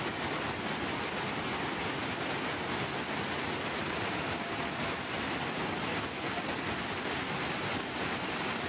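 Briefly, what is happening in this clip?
Waterfall: water plunging over rock ledges into a churning pool, a loud, steady rushing noise.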